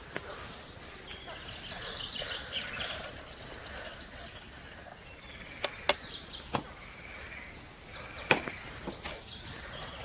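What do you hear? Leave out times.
Forest birdsong: several birds singing repeated short trills and chirping phrases over a soft outdoor hush. A few sharp clicks and taps of camp cookware being handled are scattered through it.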